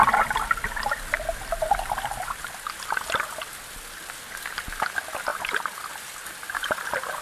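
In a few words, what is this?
water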